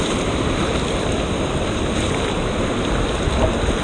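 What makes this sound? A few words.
surf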